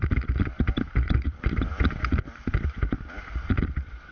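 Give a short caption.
Off-road motorcycle engine running and revving over a rough trail, its pitch rising and falling with the throttle. Heavy wind buffeting on the microphone and frequent knocks from rocks and the bike's jolts run through it.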